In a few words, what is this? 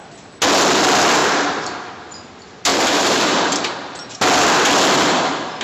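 pistol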